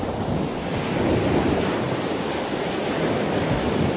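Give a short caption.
Sea surf: waves breaking on a beach.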